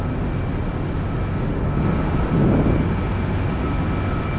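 Steady city street background: a continuous low roar and hum, like traffic, with a brief faint murmur about two to three seconds in.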